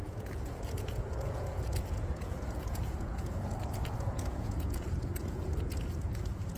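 Footsteps of a person and a dog walking on a concrete sidewalk, heard as faint irregular clicks over a steady low rumble.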